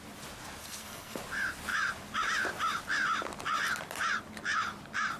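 A crow cawing, about eight short caws in quick succession starting a little under one and a half seconds in, with a few sharp knocks among them.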